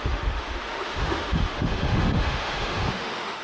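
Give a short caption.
Steady rush of canal water pouring over a low stone weir and rapids.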